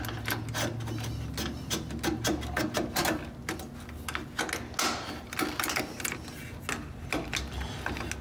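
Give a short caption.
Irregular clicks, taps and clinks of small metal parts being handled: bolts and T-nuts knocking against the aluminium rail as they are slid into the channel of a quilting machine carriage's rear axle, with a few sharper knocks.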